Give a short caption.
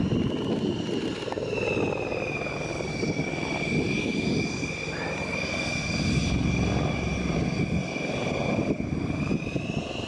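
Dassault Rafale's twin Snecma M88 jet engines running at low taxi power: a steady high whine over a rough rumble.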